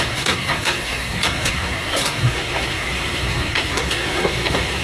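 Thin aluminum cake-pan sheet being bent and pressed by hand, giving irregular sharp clicks and crinkles.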